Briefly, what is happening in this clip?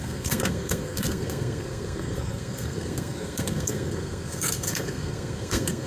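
Irregular sharp knocks and taps from hand building work on a wooden wall, with quieter handling and rustling between them.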